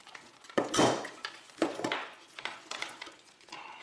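Ignition-box wiring harness and its crimp terminals handled on a wooden table: a few sharp clinks and clicks of the metal connectors, with the wires rustling between them.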